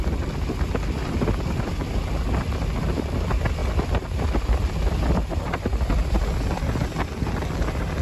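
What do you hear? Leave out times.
Wind buffeting the microphone over the road noise of a moving vehicle.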